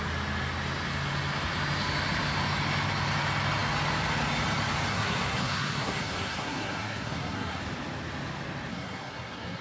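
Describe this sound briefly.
Diesel railcars running at a station: the steady low hum of a KiHa 150 and KiHa 40 diesel engine.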